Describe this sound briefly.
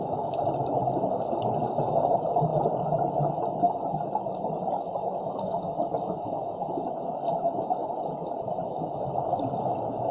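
Continuous underwater rush and gurgle of water with scuba divers' exhaust bubbles, muffled.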